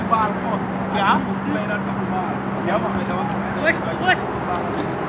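Indistinct shouts and calls from soccer players on the field during play, over steady outdoor background noise. A steady low hum runs under them and fades out past the middle.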